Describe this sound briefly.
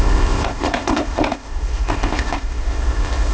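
Toyota 2L-T four-cylinder turbo-diesel idling, heard from inside the cab as a steady low rumble.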